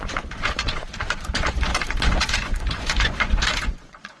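Ice and packed snow being chipped and scraped out of a utility trailer bed by hand: a quick run of sharp strikes, several a second, that stops about four seconds in.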